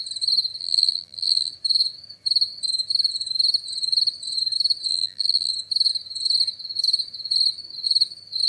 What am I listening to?
Soundscapes > Nature
Night Crickets 02
Crickets at night in the garden. You can combine 734665 - Lighting a candle + 734627 - Dried branches + 734628 - Wood logs + this one, and you will have a very nice camp fire. * No background noise. * No reverb nor echo. * Clean sound, close range. Recorded with Iphone or Thomann micro t.bone SC 420.
outdoors, stars, evening, tent, ambience, ambient, cowboy, firecamp, insects, camp, cricket, nature, windy, field, field-recording, slumber, sleep, garden, nocturnal, wind, long, crickets, spring, camping, summer, night, campsite, ambiance